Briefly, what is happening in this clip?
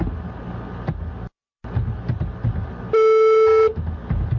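Telephone ringback tone on an outgoing call: two steady beeps.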